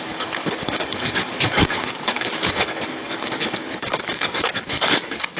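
Irregular light clicks and taps of small bolts being set by hand into the holes around an electric-vehicle battery pack's upper cover, with a couple of louder knocks.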